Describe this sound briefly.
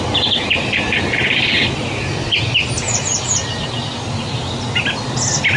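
Small birds chirping and calling: short high chirps and quick trills.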